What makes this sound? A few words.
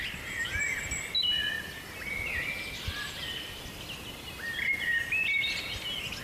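birds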